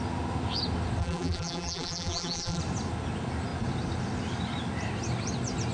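Birds chirping over a steady low outdoor rumble: quick runs of high, falling chirps come about one and a half seconds in and again near the end, with a few single calls between.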